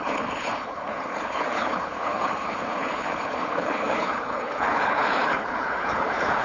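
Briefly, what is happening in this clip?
Egg mixture frying in oil in a pan on a portable gas canister camping stove: a steady sizzle together with the burner's hiss.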